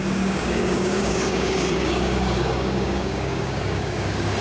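A motor vehicle passing on the road, its engine drone swelling over the first two seconds and then easing off slowly.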